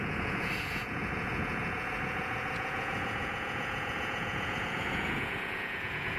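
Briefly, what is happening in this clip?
Radio-controlled construction models running with a steady engine-like drone.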